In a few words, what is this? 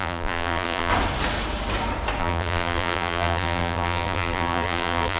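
loom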